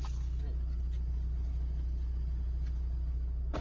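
Steady low rumble of an idling car, heard from inside the cabin, with one sharp knock near the end.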